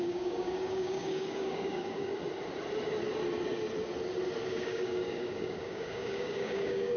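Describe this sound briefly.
JR Central 313 series electric train pulling out and accelerating past: its motors give a whine that climbs steadily in pitch along with the rumble of the cars.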